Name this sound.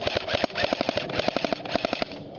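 airsoft gun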